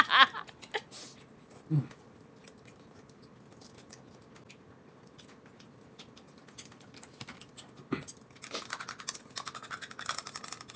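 A short laugh at the start, then scattered light clicks of chopsticks and tableware. From about eight seconds in comes a busy run of scratchy scraping and tapping as chili sauce is scraped out of a small tin onto a plate with chopsticks.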